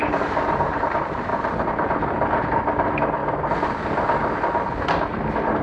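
Müller Martini DS 240 three-knife book trimmer running: steady mechanical noise with a steady high tone, a low rumble that swells every second or two, and a few short sharp clicks.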